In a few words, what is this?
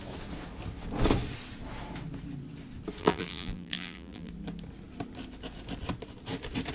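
cardboard box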